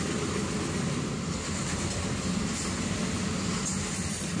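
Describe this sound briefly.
Double-stack intermodal container train rolling past steadily, a continuous loud rumble and clatter of the well cars' steel wheels on the rails.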